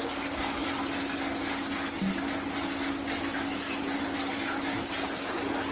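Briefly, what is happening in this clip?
Steady rush of water in a small indoor pool, with light splashing and a low steady hum underneath.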